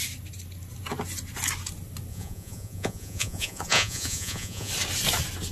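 Cardstock pieces being handled and slid across a desktop with soft rustling, broken by a few light taps and clicks as paper and a bone folder are moved and set down; the sharpest tap comes about three and a half seconds in.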